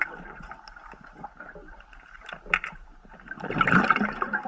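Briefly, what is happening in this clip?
Scuba diver breathing underwater through a regulator: a few breath cycles.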